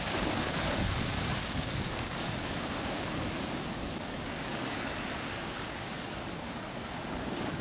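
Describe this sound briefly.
Big ocean waves breaking and surging against the concrete blocks of a harbour breakwater.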